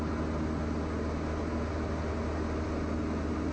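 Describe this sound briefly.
Steady drone of a Diamond DA40 XLT's Lycoming IO-360 four-cylinder engine and propeller in flight, heard inside the cabin, with an even, unchanging power setting.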